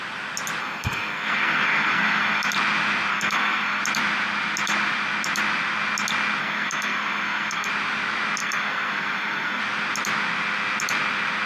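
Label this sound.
computer mouse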